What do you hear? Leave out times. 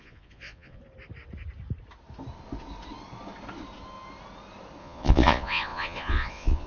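Humpback whale sounds heard inside a sailboat's cabin: squeaky calls that slide up and down in pitch, with a few deeper moans. Several loud knocks and thumps come in among them.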